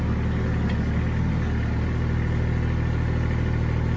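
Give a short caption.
Kubota compact tractor's diesel engine running steadily at idle.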